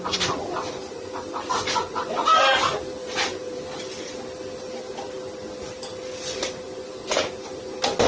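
Scattered short clinks and knocks as pieces of square steel tubing are handled, then, a little before the end, an abrasive chop saw starts up suddenly and runs loud and steady, the loudest sound here.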